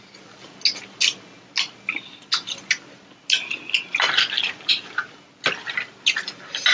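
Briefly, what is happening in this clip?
Boiled crawfish being cracked and peeled by hand, with wet eating sounds.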